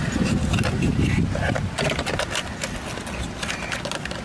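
Scattered light clicks and taps of the detached steering wheel's plastic and metal parts being handled, over a low rumble.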